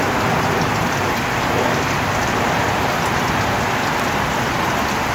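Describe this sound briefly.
Wind buffeting the microphone: a steady rushing noise with a fluttering low rumble.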